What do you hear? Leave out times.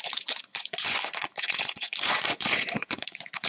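Foil wrapper of a 2012-13 Artifacts hockey card pack crinkling and tearing as it is ripped open by hand.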